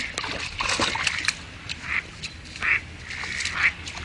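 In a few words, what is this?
duck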